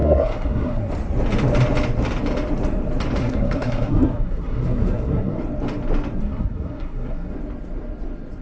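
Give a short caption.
London Underground S7 Stock train running at speed, heard from inside the carriage: a steady low rumble with a held whine, and clusters of sharp clacks from the wheels on the track.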